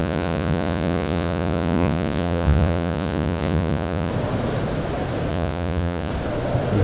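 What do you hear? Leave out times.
Steady city street noise with indistinct voices talking in the background and a few short knocks.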